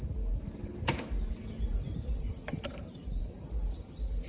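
A knife cutting fish on a wooden board: three sharp knocks of the blade on the wood, irregularly spaced, over a low uneven rumble.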